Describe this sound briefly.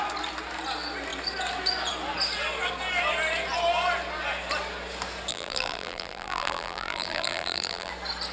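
Basketball bouncing and players' feet on a hardwood gym floor during live play, over spectators talking and calling out in the gym.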